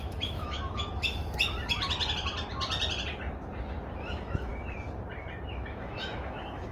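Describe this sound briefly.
Australian magpies and other birds calling: short gliding notes.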